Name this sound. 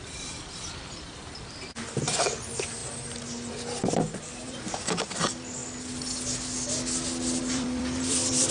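gas torch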